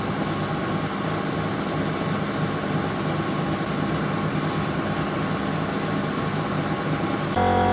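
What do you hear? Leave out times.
Old 1K62 metal lathe running and turning steel, a steady machine noise with a few steady tones.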